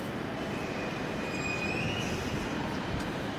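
Steady low rumble of trains standing at station platforms under the train-shed roof, with a thin high whine that rises briefly about halfway through.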